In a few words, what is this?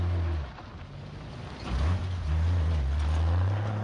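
pickup truck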